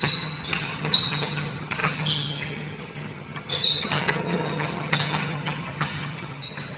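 Basketball game on a wooden sports-hall floor: irregular thuds of the ball bouncing and players' feet, with short high squeaks of trainers on the boards.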